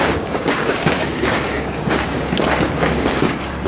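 Footsteps on wet asphalt: a series of irregular steps over a low, steady rumble.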